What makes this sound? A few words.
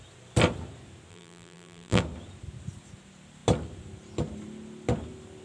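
machete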